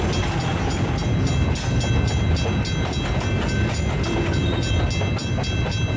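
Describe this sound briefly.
Freight train passing a level crossing.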